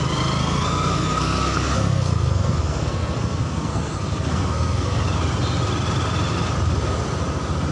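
Honda Verza 150 motorcycle's single-cylinder engine running on the move, heard from the rider's seat with traffic around it: a steady low rumble, with a pitch that rises over the first two seconds as the bike speeds up.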